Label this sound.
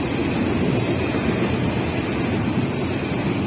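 freight train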